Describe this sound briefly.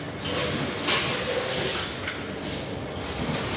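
Automatic rotary pre-made zipper pouch packing machine running: a steady mechanical clatter.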